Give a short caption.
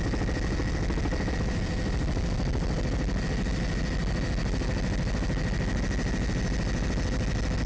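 Loud, steady cabin noise of an aircraft in flight, heard from inside: a deep engine rumble with a constant high whine over it.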